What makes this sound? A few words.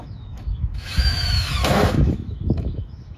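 cordless drill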